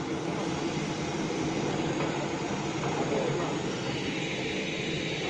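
Puffed-rice roasting machine running steadily, its rotating drum tumbling the grains as puffed rice pours out through the mesh sieve, making a constant mechanical rattle and rumble.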